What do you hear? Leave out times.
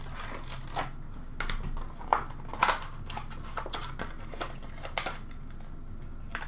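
Foil wrappers of 2021 Bowman Chrome baseball card packs being torn open and crinkled, with cards handled and set down, heard as scattered short crackles and clicks. A steady low room hum runs underneath.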